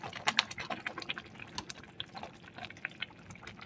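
A pot of greens simmering: faint, irregular bubbling and popping from the boiling cooking liquid.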